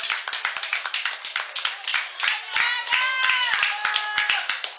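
Spectators clapping, a scattered, uneven round of hand claps. A shouted voice rises over it about three seconds in.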